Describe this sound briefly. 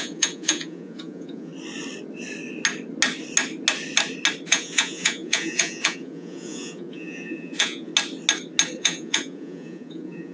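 Hand hammer striking a small punch held against a hot steel bear head in a bolster on the anvil, texturing the inside of the ears.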